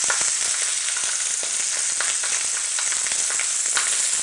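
Sea bass fillet frying skin-side down in hot rapeseed oil while being pressed flat in the pan. It makes a steady sizzling hiss with scattered pops and crackles.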